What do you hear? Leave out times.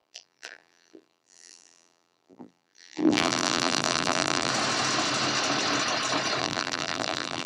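A few light clicks of hands at the work in a lathe chuck.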